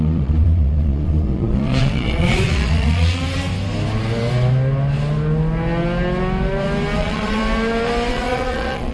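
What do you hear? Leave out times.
Car engine heard from inside the cabin, accelerating hard through the gears.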